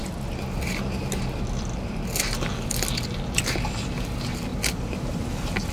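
A person chewing a mouthful of salad, with a few crisp crunches scattered through, over a steady low hum.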